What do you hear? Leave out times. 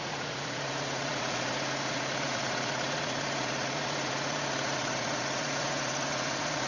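Kubota V2203 four-cylinder diesel engine running steadily at high speed.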